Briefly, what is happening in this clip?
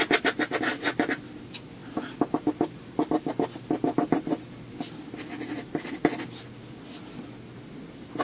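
Pencil sketching on paper: clusters of quick, short scratching strokes, broken by brief pauses.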